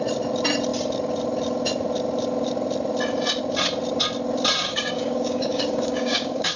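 Socket ratchet wrench clicking in short, irregular strokes as a bolt is turned on a truck transmission, with light metal clinks of the tool, over a steady low hum.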